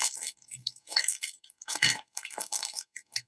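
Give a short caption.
A clear plastic piping bag crinkling and crackling as it is squeezed and crumpled by hand, with plastic pearl beads clicking against each other as they are pushed out of its cut tip.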